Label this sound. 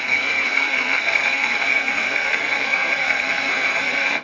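cordless drill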